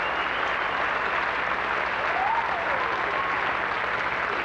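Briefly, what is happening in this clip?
Audience applauding steadily, with a few cheering voices rising and falling in pitch above the clapping.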